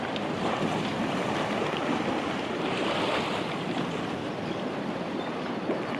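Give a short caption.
Steady outdoor wash of wind and harbour water.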